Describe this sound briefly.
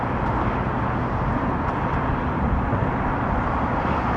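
Steady hiss of distant highway traffic, tyres on the road.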